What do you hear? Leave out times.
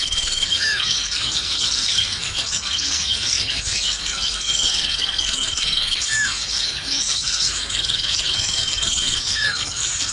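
Bird-lure recording of many small songbirds chattering and calling at once in a dense, busy mix.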